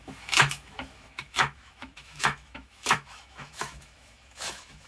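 Chef's knife slicing through green onion stalks and knocking on a bamboo cutting board: about ten crisp chops, unevenly spaced at roughly one every half second to second.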